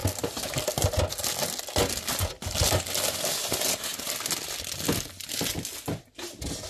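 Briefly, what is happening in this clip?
Clear plastic protective film pulled off a white plastic display-case panel and crinkled in the hand, with a dense run of crackling.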